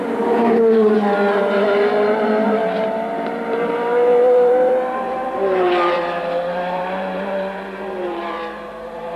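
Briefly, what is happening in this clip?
Formula One racing cars' engines running at high revs as the cars pass by one after another, the pitch dropping as each goes past, several times.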